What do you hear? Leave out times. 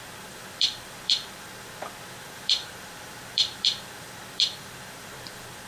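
Inspector Alert Geiger counter clicking at random intervals, about fourteen counts in all, sometimes two or three in quick succession. It is counting background radiation with no sample near it, at roughly 55 to 60 counts per minute.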